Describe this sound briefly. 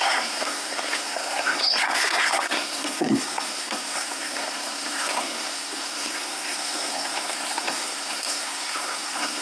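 Water splashing and light knocks around a small boat on the water.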